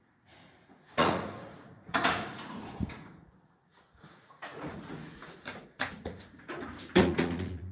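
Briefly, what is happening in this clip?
Metal landing door and car doors of an old Zremb passenger lift being worked.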